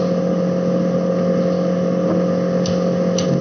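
Steady low hum throughout. Two short, sharp mouse clicks come about two and a half seconds in, about half a second apart.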